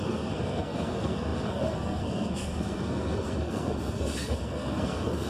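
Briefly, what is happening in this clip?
Freight cars (covered hoppers and gondolas) rolling past on the rails: a steady rumble and rattle of steel wheels on track.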